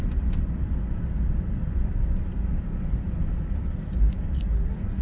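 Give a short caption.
Car driving on a paved road: a steady low rumble of tyres and engine.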